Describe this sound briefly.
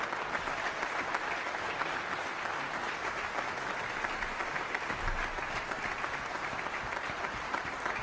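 Concert audience applauding steadily, a dense, unbroken clatter of many hands clapping.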